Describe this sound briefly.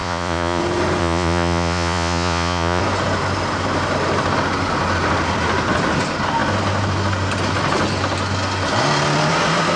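Mk1 Ford Escort RS2000's engine heard from inside the cabin, revs climbing as it pulls up through the gears and dropping back at each change, over steady tyre hiss on a wet road.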